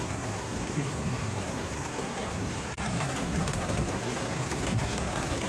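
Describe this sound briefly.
Steady rain falling.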